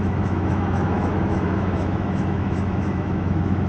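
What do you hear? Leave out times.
Pencil drawing on sketchbook paper: faint, short scratchy strokes over a steady low hum.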